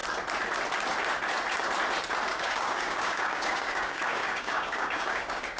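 Audience applauding: a dense round of hand clapping that starts just after the opening and cuts off abruptly near the end.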